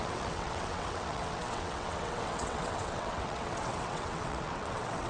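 Lamb shoulder chops sizzling on a charcoal grill grate, a steady hiss with faint scattered crackles as fat drips onto the coals.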